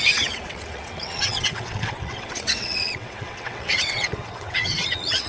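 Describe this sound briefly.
A flock of gulls calling over and over: many short, overlapping squawks, some of them rising and falling, as the birds wheel and dive to feed on a ball of bait fish.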